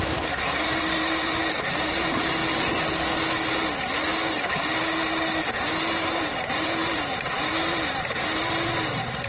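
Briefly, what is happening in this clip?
Electric drive motors and gearboxes of a six-wheel RC monster truck whining in short bursts.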